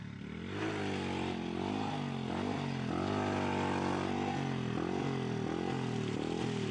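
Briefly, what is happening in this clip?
150cc ATV engine revving up and down over and over as the quad churns through mud.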